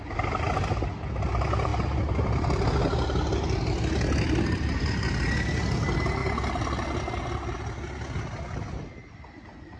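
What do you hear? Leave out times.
Class 37 diesel locomotive passing close at speed, its English Electric V12 diesel engine and wheels on the rails loud as it goes by, with a thin high whistle over the engine.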